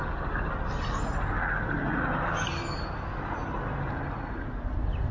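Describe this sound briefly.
Outdoor ambience.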